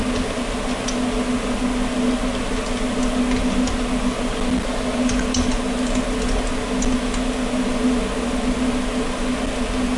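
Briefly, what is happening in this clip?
A handful of faint, scattered clicks from computer input controls while a 3D model is being worked on screen, over a steady low electrical hum.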